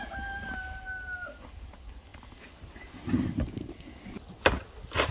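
Rooster crowing once: a single held call of about a second and a half, starting just after the clip begins. Two sharp knocks follow near the end.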